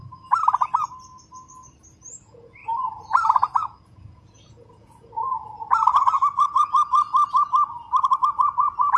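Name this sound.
zebra dove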